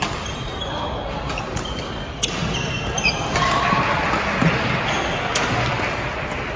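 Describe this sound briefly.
Badminton doubles rally.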